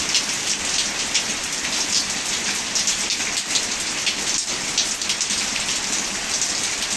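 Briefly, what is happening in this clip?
Rain falling steadily in a continuous hiss, with a dense patter of individual drops ticking on surfaces close by.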